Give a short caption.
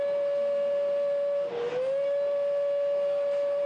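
Gauge 1 model steam locomotive's whistle sounding two long blasts, each opening with a short upward slide in pitch before holding one steady note.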